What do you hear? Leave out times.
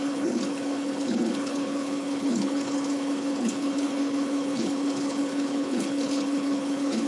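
Homebuilt CoreXY 3D printer printing.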